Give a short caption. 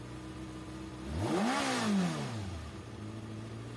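2019 Kawasaki ZX-6R's 636 cc inline-four idling at standstill.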